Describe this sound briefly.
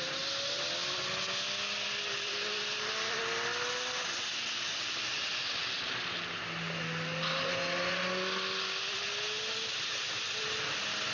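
Yamaha R6 inline-four with a Termignoni full exhaust, heard from on the bike, revving up and easing off again and again so its pitch rises and falls, loudest in three pulls. A steady rush of wind over the microphone runs underneath.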